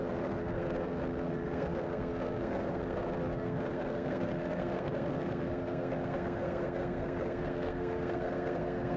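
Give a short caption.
Honda CG 125 Fan's single-cylinder four-stroke engine held wide open at top speed, about 140 km/h, a steady high-revving drone that stays at one pitch. Heavy wind rushes over the microphone. The bike is stock but runs without its air filter.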